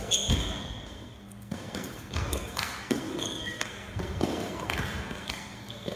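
Trainers squeaking and feet thudding on a sports-hall floor during a shuttlecock-kicking (lábtoll-labda) rally, with dull knocks of the shuttlecock being kicked. The hall echoes a little.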